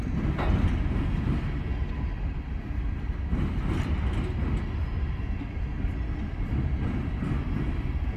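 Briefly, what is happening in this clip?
Coal train's hopper cars rolling past: a steady low rumble of steel wheels on rail, with a few sharp clanks.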